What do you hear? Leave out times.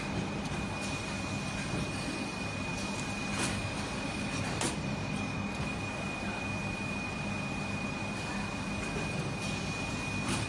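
Steady garment-factory machine noise.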